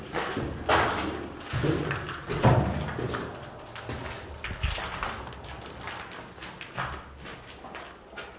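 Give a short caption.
Footsteps on a floor littered with paint chips and debris: a quieter stretch with a few small clicks.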